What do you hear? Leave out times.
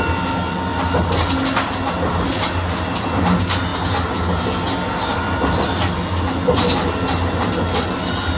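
Hiroshima Electric Railway 1000 series low-floor tram running: a steady low rumble of wheels on rail with scattered clicks, and thin whines from its Toyo IGBT inverter and traction motors.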